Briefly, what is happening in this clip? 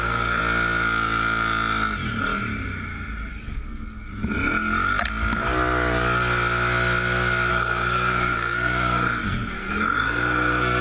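Kawasaki Brute Force ATV's V-twin engine running under way, the revs dropping and climbing again several times as the throttle is eased off and reopened. A steady high-pitched whine runs underneath.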